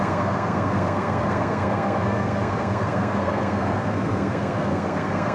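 DART light rail train running at speed, heard from inside the passenger car: a steady, even noise of wheels on the rails with a low hum underneath.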